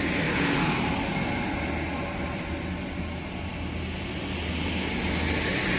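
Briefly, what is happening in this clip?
GWR Hitachi Intercity Express bi-mode train passing through a station on its underfloor diesel engines.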